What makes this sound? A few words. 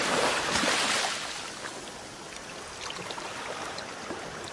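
water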